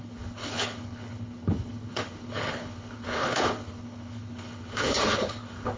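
Thrown objects knocking and clattering over a steady low hum: a dull knock, then a sharp loud crack about three and a half seconds in, and a longer clatter about five seconds in.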